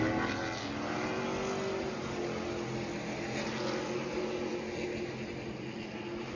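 Race trucks' engines running as they pass along the track: a steady engine drone with several tones, rising slightly about one and a half seconds in.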